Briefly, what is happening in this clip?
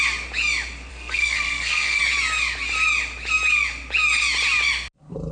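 Toucan calling.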